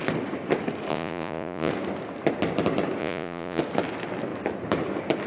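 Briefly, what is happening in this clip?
Many New Year's fireworks and firecrackers going off in the distance: a dense, continuous run of bangs and pops overlapping one another.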